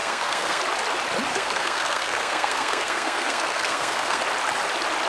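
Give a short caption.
Creek water running steadily over a rocky bed, an even rush of flowing water.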